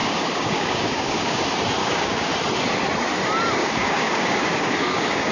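Ocean surf breaking and washing up the shore, a continuous, even rush of waves.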